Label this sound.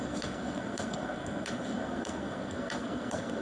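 keyboard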